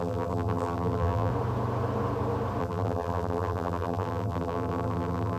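Steady low machine hum made of several constant tones, with a faint hiss over it and one soft knock about a second in.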